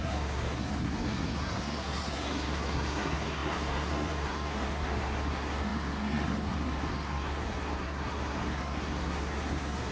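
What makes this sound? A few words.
train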